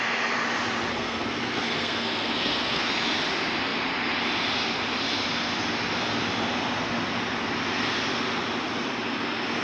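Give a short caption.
Jet airliner engines running, a steady rushing noise with a faint constant hum underneath and no marked rise or fall.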